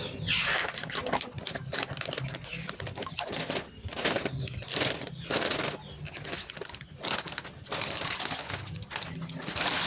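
Plastic bag crinkling and rustling faintly in irregular bursts as it is handled in the water.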